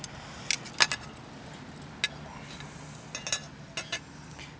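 Metal tongs clicking and clinking against a kettle grill's steel cooking grate, a handful of sharp taps with the clearest about a second in, over a steady low hum.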